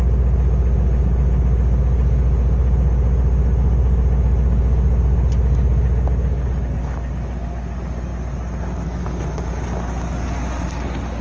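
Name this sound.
truck engine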